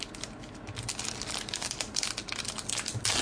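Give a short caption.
A Yu-Gi-Oh booster pack's foil wrapper crinkling and tearing open in the hands.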